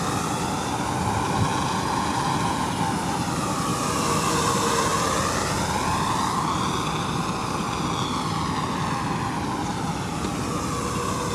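LotusRC T380 quadcopter's electric motors and propellers buzzing steadily in flight, its tone sweeping down and back up through the middle as it moves about.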